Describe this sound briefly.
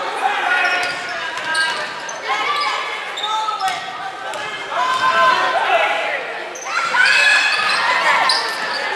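Basketball game sound in a gymnasium: the ball bouncing on the hardwood court amid players' and spectators' voices, echoing in the large hall.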